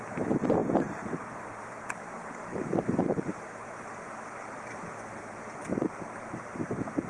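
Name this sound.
wind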